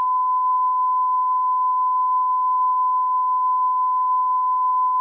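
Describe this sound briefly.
Censor bleep.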